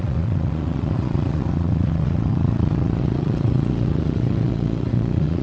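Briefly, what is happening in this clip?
Steady low rumble of road traffic.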